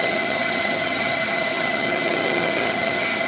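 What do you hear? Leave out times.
Haas SL-40T CNC lathe spindle turning the 15-inch chuck at a steady speed: a constant whine from the spindle drive that holds one pitch.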